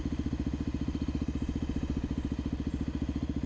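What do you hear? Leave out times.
Motorcycle engine idling steadily.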